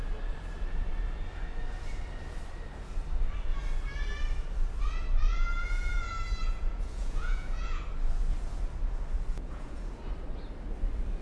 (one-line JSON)
{"title": "cologne, sued, kyllstrasse, züge und kindergarten", "date": "2008-09-26 10:50:00", "description": "zugverkehr auf bahngleisen für güterverkehr und ICE betrieb nahe kindergarten, morgens\nsoundmap nrw:", "latitude": "50.92", "longitude": "6.96", "altitude": "54", "timezone": "Europe/Berlin"}